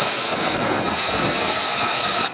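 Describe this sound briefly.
F-35C Lightning II jet engine (Pratt & Whitney F135) running on a carrier flight deck.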